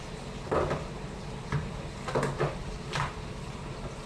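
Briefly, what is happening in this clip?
Hands mixing marinated beef chunks in a plastic tub: irregular knocks and clicks as the tub is handled and shifts on the steel counter.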